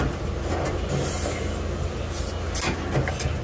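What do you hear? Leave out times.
Metal tongs and small metal baking pans clinking against an oven's metal shelf as the pans are slid in and lifted out. There are sharp clacks at irregular intervals.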